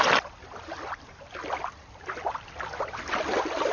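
Rushing stream water that cuts off about half a second in, giving way to quieter, muffled underwater ambience of moving water.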